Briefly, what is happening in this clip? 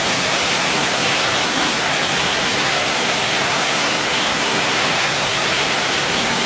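Very heavy rain pouring down, a loud steady hiss.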